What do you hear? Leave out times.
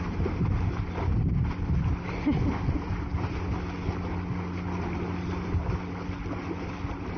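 An endless-pool propulsion jet churns the water with a steady motor hum. A swimmer's front-crawl strokes splash against the current, with heavier splashes now and then.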